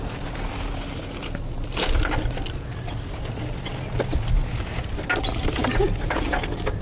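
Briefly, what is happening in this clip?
Lumps of charcoal clicking and knocking against each other as they are handled and arranged in a grill pot, with irregular clacks throughout over a steady low hum.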